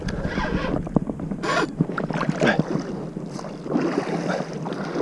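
Irregular splashing and sloshing of water with scattered short knocks, while a hooked wels catfish is being fought.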